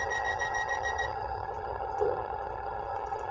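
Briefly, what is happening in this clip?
Class 150 DMU DCC sound file through the model's speaker.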